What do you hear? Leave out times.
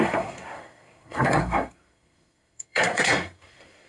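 Large tailoring shears cutting through fabric on a wooden table, with the cloth rustling as it is handled: a series of scraping, rustling cuts with short pauses between them.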